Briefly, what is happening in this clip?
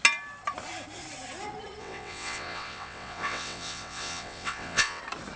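Mason's trowel working cement mortar, scraping faintly.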